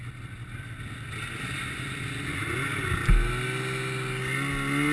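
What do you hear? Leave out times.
Snowmobile engine running on the trail, its pitch rising and falling with the throttle.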